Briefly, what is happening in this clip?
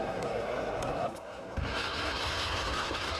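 Milling machine running while a dovetail cutter mills a slot along the back of a brass printing plate: a steady whine with a few light clicks and two short noisy bursts.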